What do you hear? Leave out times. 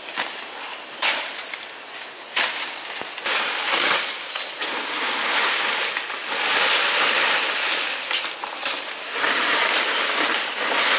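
Footsteps and rustling through dry leaf litter on a forest floor, uneven and louder in stretches.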